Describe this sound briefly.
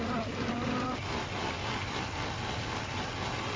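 Motor-driven buffing wheel running steadily with a constant low hum, its spinning disc rubbing against a turned wooden mortar as it is polished.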